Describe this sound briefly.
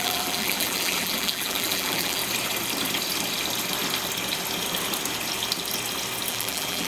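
Hot water pouring steadily from a hose into a plastic mop bucket, filling it.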